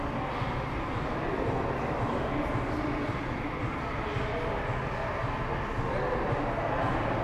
Manuel J. Clouthier, Punta Campestre, León, Gto., Mexico - A la entrada del gimnasio Sport City.
At the entrance of the Sport City gym.
I made this recording on april 23rd, 2022, at 2:45 p.m.
I used a Tascam DR-05X with its built-in microphones and a Tascam WS-11 windshield.
Original Recording:
Type: Stereo
Esta grabación la hice el 23 de abril de 2022 a las 14:45 horas.